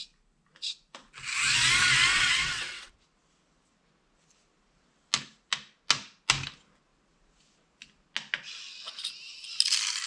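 Small LEGO electric motors in a motorized LEGO Technic garbage truck. A whir lasts about two seconds, then four sharp plastic clicks, then from about eight seconds in a steady motor whir with clicking gears as the side arm lifts the bin.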